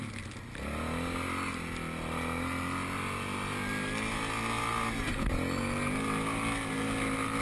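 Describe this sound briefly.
ATV engine revving up and down over and over as it is ridden through deep snow, the pitch rising and falling with the throttle.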